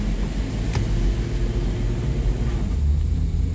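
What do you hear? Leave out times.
In-cabin sound of a 4WD driving along a rough, wet dirt track: a loud, deep rumble from the engine and the vehicle working over the ground.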